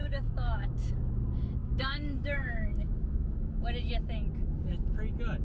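Steady low road and engine rumble inside a moving vehicle's cab on the highway, with short stretches of voices over it.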